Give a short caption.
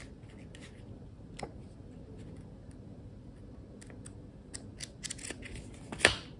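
Product packaging being handled and opened: a few light taps and clicks.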